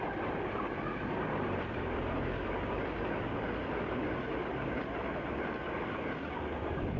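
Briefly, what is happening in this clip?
RC car running hard while drifting, its motor and drivetrain whining steadily as the wheels spin and slide through loose sand.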